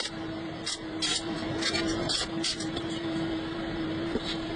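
Electric arc welding on a scythe blade: a steady crackling hiss over a low, steady hum, broken by irregular sharp spitting pops about twice a second.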